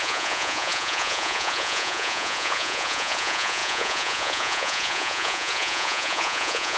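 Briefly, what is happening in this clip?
Forest stream flowing, a steady, unbroken rush of running water.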